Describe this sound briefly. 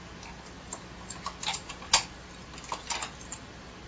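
Irregular light clicks of metal needles and a latch tool on a Bond knitting machine's needle bed, as stitches are dropped down and latched back up by hand, over a steady faint hum.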